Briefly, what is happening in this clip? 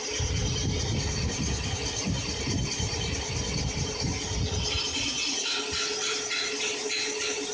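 Cylinder boring machine cutting an engine block's cylinder bore.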